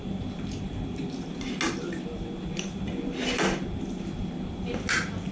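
A spoon clinking against bowls and a plate while eating: three short clinks, the second the loudest, over a steady low hum.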